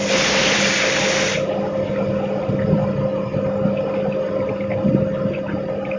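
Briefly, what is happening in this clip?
A rohu fish head hits hot oil in a kadai.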